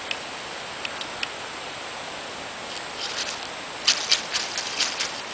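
Dry leaf litter crackling: a few scattered sharp ticks, then a quick run of louder crackles over the last two seconds, over a steady hiss.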